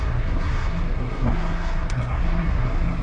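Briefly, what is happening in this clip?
Truck engine idling at a standstill, heard from inside the cab: a steady low hum with a thin steady tone over it, and a couple of brief noisier passes.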